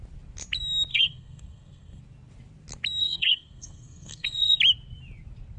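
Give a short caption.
Prenjak songbird calling.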